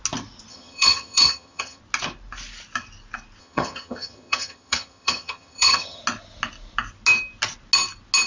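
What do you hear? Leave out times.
Metal spoon clinking and scraping against a glass bowl while stirring flour and water into a thin paste. A quick, irregular run of clinks with a slight ring.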